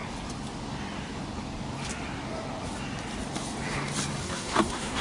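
Two dogs, a lurcher and an American bulldog, play-mouthing at each other's faces with soft snuffles and rustling, and a sharp click about four and a half seconds in, over a steady low hum.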